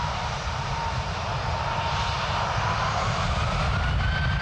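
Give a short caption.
Boeing 737's twin jet engines running as the airliner taxis and turns onto the runway.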